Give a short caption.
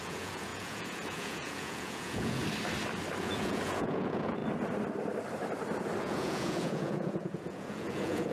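Thunderstorm: steady heavy rain.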